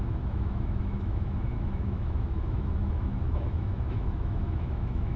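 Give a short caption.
VIRM double-deck electric train running at steady speed, heard from inside the driver's cab. A steady low rumble of wheels on rails, with a faint constant hum over it.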